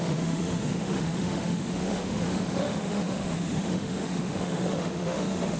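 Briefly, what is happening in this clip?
The electric motor and propeller of an Art-Tech Diamond 2500 RC powered glider running at a steady drone, picked up by a camera riding on the plane, with airflow rushing over the microphone.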